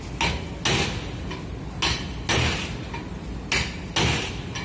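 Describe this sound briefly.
Hand hammer striking a metal bracket clamped in a bench vise.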